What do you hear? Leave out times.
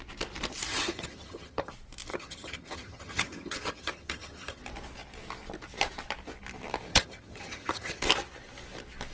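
Close handling noises: irregular rustling and crackling with many small sharp clicks.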